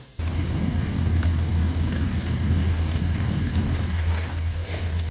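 Spicy webfoot octopus and pork belly sizzling on a griddle pan over a gas camp stove: a steady sizzle with a low hum underneath. It cuts out for an instant near the end, then carries on as fried rice sizzling on the same griddle.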